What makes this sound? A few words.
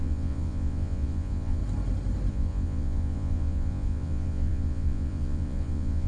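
truck engine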